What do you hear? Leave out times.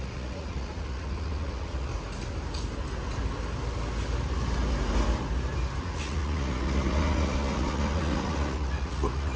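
Heavy diesel road traffic: a Mercedes-Benz OH 1626 coach and trucks running and manoeuvring, with a steady low engine rumble throughout and a few short hisses.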